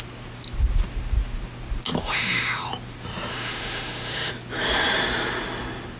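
A woman's faint whispered, breathy voice sounds close to the microphone, with a sharp click about two seconds in and a second breathy swell near the end. A steady low hum runs underneath.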